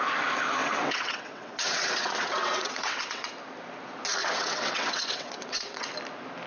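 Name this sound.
glass clinking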